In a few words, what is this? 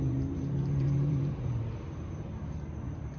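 hum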